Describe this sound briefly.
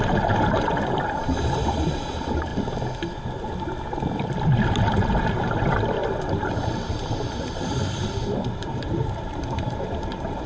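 A scuba diver's regulator breathing, heard underwater.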